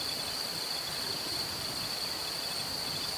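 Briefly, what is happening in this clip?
Crickets calling steadily in the evening countryside, a faint continuous high trill.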